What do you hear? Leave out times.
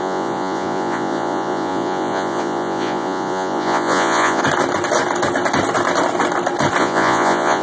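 A cat worrying at a corrugated cardboard scratcher with catnip on it, the cardboard crackling and clicking irregularly.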